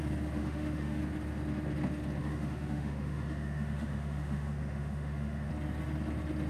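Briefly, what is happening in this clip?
Caterpillar 307C mini excavator's diesel engine running steadily while the machine digs with its bucket in the water.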